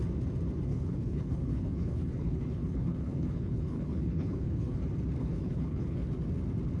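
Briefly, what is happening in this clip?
Boeing 777-200LR's GE90 engines spooling up for takeoff, heard inside the cabin over the wing.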